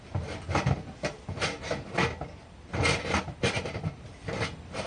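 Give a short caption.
Thin 1 mm titanium panels of a folding tent stove being fitted into its frame: many light metallic clacks and knocks, with two stretches of scraping as the panels slide into their slots, and a couple of short rings from the sheet metal after a knock.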